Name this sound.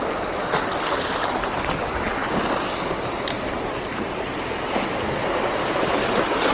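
sea waves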